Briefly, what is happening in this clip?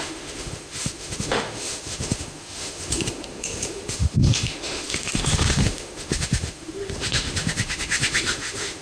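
Hands rubbing and stroking over the back and arms in a massage, brushing friction sounds with small clicks.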